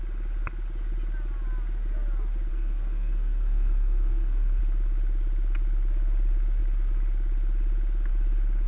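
Motocross bike engines idling steadily with no revving, with a single sharp click about half a second in.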